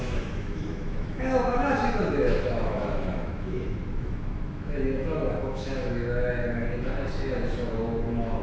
Ospedale di Cattinara, Trieste, Italy - corridor, emergency department
slide gates, spoken words, beds on wheels, steps ...
Università degli Studi di Trieste, Trieste, Italy, 10 September 2013